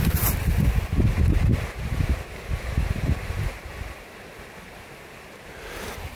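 Irregular low rumbling of wind and handling noise on a hand-held phone's microphone for about the first four seconds, then it goes very quiet. No detector tone is heard.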